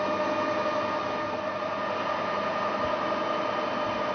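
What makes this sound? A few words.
lathe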